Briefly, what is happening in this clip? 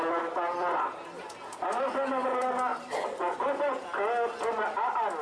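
Loud voices shouting and talking almost without pause.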